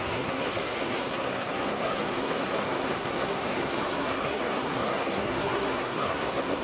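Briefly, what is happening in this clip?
5XZD-15AC grain cleaner and grader running steadily, grain rushing across its sieve decks in a continuous mechanical din with a faint steady whine.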